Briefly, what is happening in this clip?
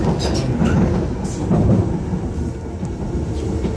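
Docklands Light Railway train running on its track.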